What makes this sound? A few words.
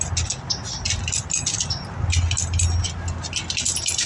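clinking objects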